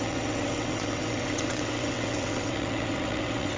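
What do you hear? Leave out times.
John Deere 1025R sub-compact tractor's diesel engine running steadily below full throttle, working under load as the backhoe pushes against a tree.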